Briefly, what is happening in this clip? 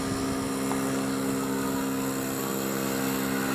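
Zero warbird's piston engine and propeller droning in flight.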